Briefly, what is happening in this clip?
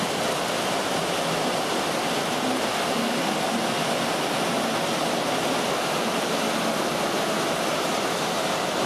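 MTH Premier O gauge streamlined passenger cars rolling along model track close by: a steady rushing rumble of metal wheels on rail that runs on evenly.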